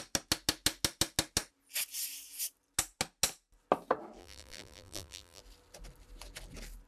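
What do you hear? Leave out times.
Hand tools working on a rusty old rifle.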